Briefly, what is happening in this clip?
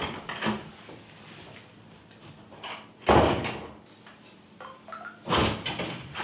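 A run of loud thumps and rustling as a person climbs onto a bed and settles on it.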